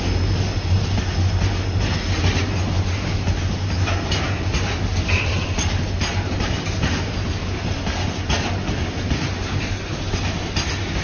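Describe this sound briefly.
A freight train's WDG4 diesel locomotives rumble past close by.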